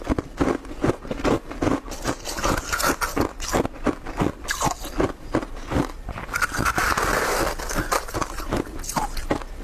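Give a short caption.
Close-miked crunching and chewing of freezer frost and soft ice: a dense, unbroken crackle of small crunches, with a spoon now and then scraping frost off the ice block.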